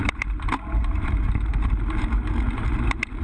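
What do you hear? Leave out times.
Mountain bike riding fast over a dirt singletrack, heard through a camera mounted on the bike: a steady, loud rumble of tyres and wind on the microphone, with scattered sharp clicks and rattles as the bike goes over bumps.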